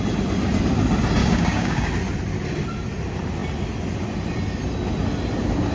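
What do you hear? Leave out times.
Covered hopper cars of a freight grain train rolling past close by: a steady rumble with the clatter of wheels over the rail joints, swelling and easing as the cars go by.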